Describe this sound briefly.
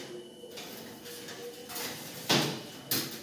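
Several sharp knocks and clatters.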